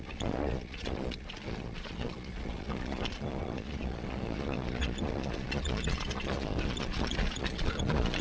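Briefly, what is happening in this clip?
Mountain bike riding fast down a rough dirt trail: steady wind rush on the microphone over the tyres' rolling noise, with constant rattling and knocking from the bike over bumps and roots.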